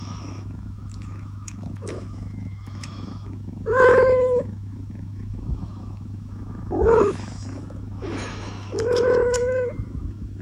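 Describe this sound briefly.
Domestic cats purring steadily, with about seven short meows spread through.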